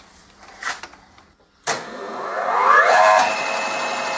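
Lathe's electric motor switched on about one and a half seconds in after a click, driving the spindle through a V-belt on a single-groove pulley. It spins up with a rising whine and settles to a steady running hum after about a second and a half, showing it has enough power to start on the smaller replacement pulley.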